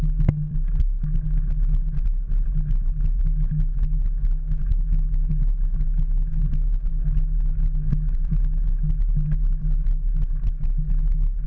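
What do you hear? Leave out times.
Mountain bike rolling over a gravel track, heard through a handlebar-mounted camera: a steady low rumble of tyre, wind and frame vibration, with many small knocks from the stones.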